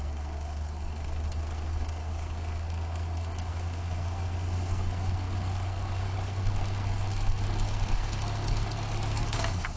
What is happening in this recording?
reel to reel tape machine start stop rewind nice end
machine, reel, rewind, start, stop, tape